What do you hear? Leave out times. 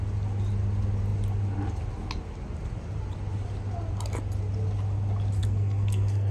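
A man chewing a mouthful of chicken noodles, with a few short sharp clicks scattered through, over a steady low hum.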